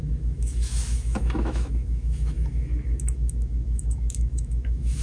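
Small metal screws and T-nuts clicking faintly as they are handled and threaded together by hand, with a cluster of tiny clicks past the middle and a low steady hum underneath.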